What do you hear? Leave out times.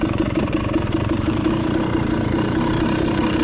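300 cc two-stroke enduro dirt bike engine running steadily at low revs, with an even pulsing beat.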